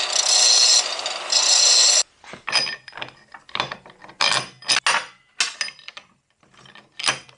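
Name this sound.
power tool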